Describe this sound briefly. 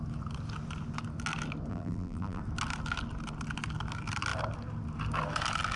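Small gravel and pebbles clicking and rattling in quick clusters as a rubber sluice riffle mat is tapped and bent to knock its trapped material into a plastic gold pan.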